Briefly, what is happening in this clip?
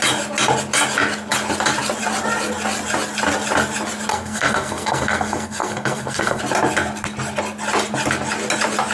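A wire whisk beating semolina cake batter in a steel bowl, mixing in freshly added oil: a fast run of clinks and scrapes against the metal.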